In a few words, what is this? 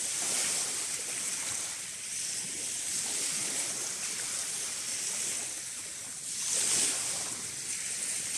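waves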